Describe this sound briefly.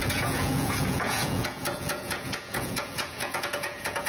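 Kottu roti being chopped on a metal griddle.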